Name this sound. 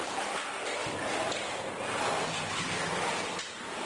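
splashing water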